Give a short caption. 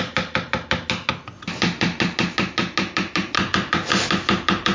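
Engraving tool tapping on a brass plate.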